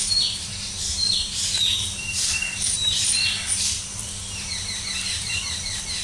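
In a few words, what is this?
birds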